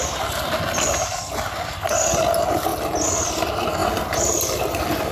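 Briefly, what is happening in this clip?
Milk squirting from a cow's teats into a metal pot during hand milking.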